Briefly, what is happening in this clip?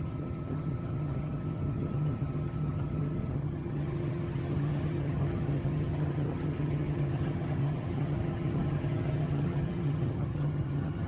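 On board a 2010 NABI 40-foot suburban transit bus under way: its Cummins ISL9 diesel engine and drivetrain running with a heavy road rumble, a faint steady whine and occasional rattles and knocks.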